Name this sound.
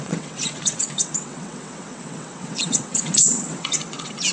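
tit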